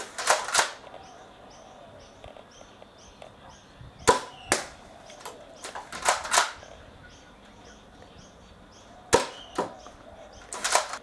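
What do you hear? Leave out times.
Nerf Mega Cyclone Shock blaster primed and fired at a target, shot after shot: sharp plastic clacks and springy pops, often in quick pairs.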